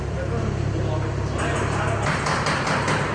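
A quick run of six or seven sharp knocks on a door, starting about halfway through, over a steady low mechanical hum.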